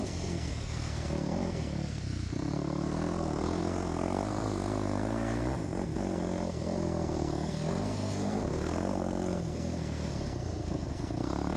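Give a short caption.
ATV engine, ridden hard on a dirt track, revving up and down over and over as the rider accelerates, shifts and backs off, with no break in its running.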